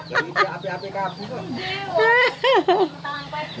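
Chickens clucking: a run of short clucks, then a few louder, drawn-out calls about two seconds in.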